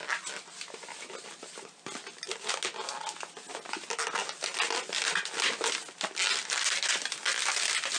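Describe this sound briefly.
A long latex modelling balloon being twisted and handled: a busy run of short rubbing and squeaking sounds as bubbles are twisted and locked together.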